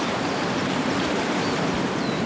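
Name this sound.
ocean waves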